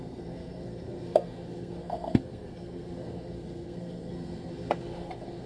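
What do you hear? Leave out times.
Rice being spooned from a plastic container into a glass baking dish.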